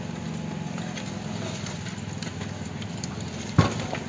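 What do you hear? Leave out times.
Used engine oil dripping and trickling in thin streams from the drain hole of a Yamaha Sirius's crankcase into a metal drain pan already full of oil.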